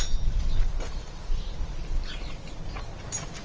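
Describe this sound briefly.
Someone tasting garlic-herb olive oil.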